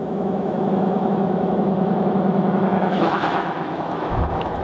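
A car passing on the road: its tyre and engine noise swells, is loudest about three seconds in, then fades away. A short low thump comes near the end.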